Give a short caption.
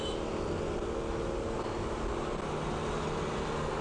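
Yamaha NMAX 155 scooter's single-cylinder engine running steadily while riding at about 40 km/h, speeding up slightly, with low wind rumble on the microphone.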